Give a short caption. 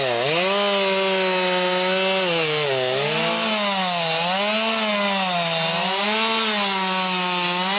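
Two-stroke Stihl chainsaw ripping lengthwise along logs to square them into beams, running hard throughout.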